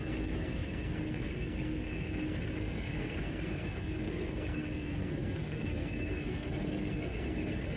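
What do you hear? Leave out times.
Railroad tank cars of a long freight train rolling slowly past, their steel wheels running on the rails with a steady rumble, a low hum and a faint high whine.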